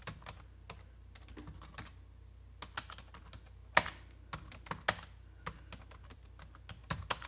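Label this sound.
clicking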